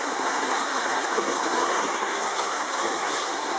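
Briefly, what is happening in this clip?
Steady rushing and trickling of running water, like a flowing stream, with slow swells in level; a recorded water sound in the installation's soundscape.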